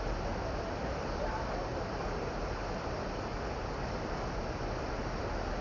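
A steady rushing noise with a strong low rumble, and faint voices of young people talking in the distance.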